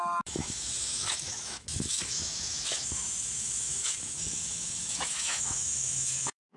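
Garden hose spray nozzle shooting a hard jet of water: a loud, steady hiss broken by irregular spatters as a dog bites at the stream. The hiss cuts off suddenly near the end, and a brief high squeal comes at the very start.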